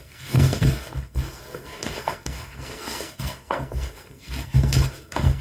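Hands kneading a soft, sticky yeast dough in a plastic bowl: irregular squelches, slaps and dull thumps as the dough is pressed, folded and turned.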